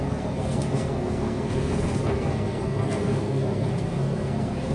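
MAZ-303 city bus engine and drivetrain running steadily under way, a low hum heard from inside the passenger cabin, with a few faint rattles.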